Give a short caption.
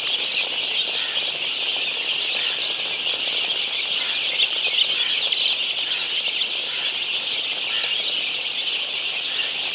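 A large flock of Golden Misri chicks, about two weeks old, peeping together in a dense, continuous chorus of high chirps.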